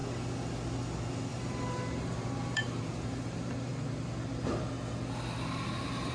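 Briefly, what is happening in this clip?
Steady low mechanical hum of the workshop.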